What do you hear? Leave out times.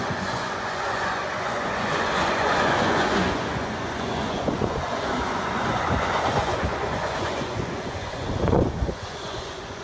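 Container freight train wagons rolling past at close range: a steady rumbling rush with the wheels clacking in irregular thumps, and a couple of brief high squeals.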